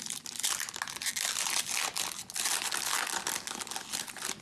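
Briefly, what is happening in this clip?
Foil wrapper of a 2019 Donruss Optic baseball card pack crinkling and tearing as it is pulled open by hand.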